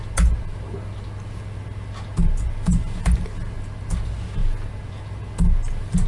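Computer keyboard keystrokes, about eight separate key clicks at an uneven pace as a line of code is typed, over a faint steady low hum.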